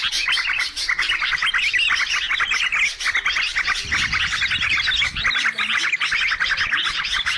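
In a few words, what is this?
bulbul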